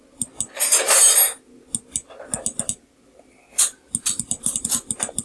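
Computer mouse clicks and keyboard keystrokes while a value is entered, ending in a quick run of about a dozen clicks. A brief, louder rush of noise comes about half a second in.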